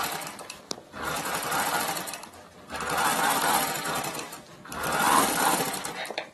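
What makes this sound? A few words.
sewing machine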